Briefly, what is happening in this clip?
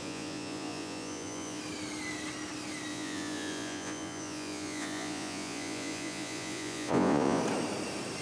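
Datien CT-300E guillotine paper cutting machine running with a steady rushing noise and a few falling whines.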